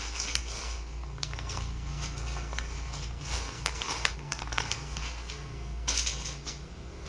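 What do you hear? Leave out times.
Soft plastic wet-wipe packet crinkling and rustling as a baby handles it and pulls out a wipe, with faint scattered clicks over a steady low hum.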